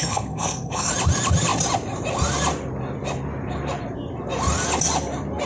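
Scattered mechanical clicks, scrapes and rustling as a Kawasaki dirt bike is shifted by hand against a tree in undergrowth, with a sharper knock about four and a half seconds in.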